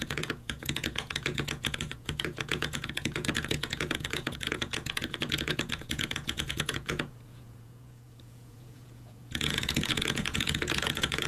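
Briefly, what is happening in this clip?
Fast touch-typing on a Space65 custom mechanical keyboard with lubed Tealios V2 linear switches, a carbon fiber plate and GMK ABS keycaps: a rapid, dense run of keystrokes.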